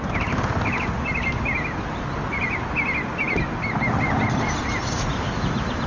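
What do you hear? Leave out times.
Small birds chirping in short, repeated trills over a steady background hum, with a few faint knocks and rustles.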